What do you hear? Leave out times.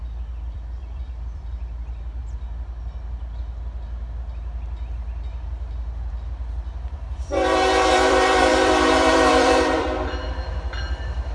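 A freight train's rumble gives way to a low, steady diesel rumble from approaching Norfolk Southern freight locomotives.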